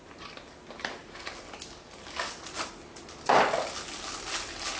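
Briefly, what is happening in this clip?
Packaging being handled on a table: soft scattered taps and rustles from a cardboard box.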